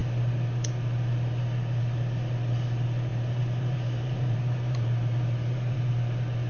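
Steady low motor hum with an even hiss from a running fan, with a short click about half a second in.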